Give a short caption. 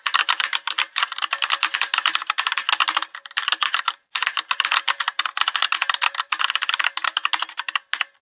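Fast typing on a keyboard: dense rapid key clicks in runs broken by short pauses.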